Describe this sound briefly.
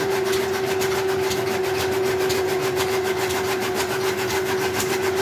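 A machine running steadily.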